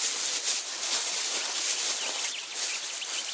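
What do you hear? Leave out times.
Plastic bag crinkling and rustling as it is handled and scrunched up by hand, coming in uneven crackly bursts with two quieter spells.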